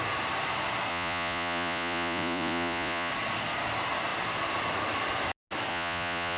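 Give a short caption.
Nine-head automatic slab polishing machine running, its polishing heads spinning against stone slabs and making a steady, even whir and hiss.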